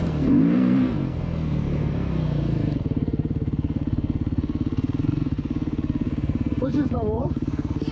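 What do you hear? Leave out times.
Enduro dirt bike engine running under the rider, its revs rising and falling again and again with short bursts of throttle.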